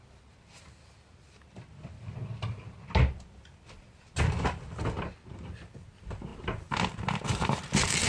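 Household handling noises: a single sharp knock about a third of the way in, then rustling and bumps that grow louder near the end as the phone is grabbed from the bedding.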